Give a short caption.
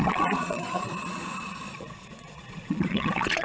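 Underwater breathing through a scuba regulator: long rushes of exhaled bubbles gurgling past the mask, each starting suddenly after a brief pause for the inhale, about four breaths in all.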